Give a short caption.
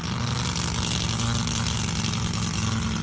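Drag race car engines idling.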